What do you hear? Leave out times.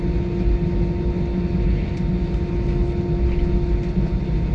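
Jet engines of an Airbus A320-family airliner at taxi power heard inside the cabin: a steady hum with a low rumble from the wheels.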